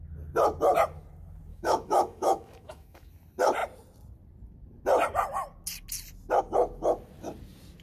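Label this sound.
dog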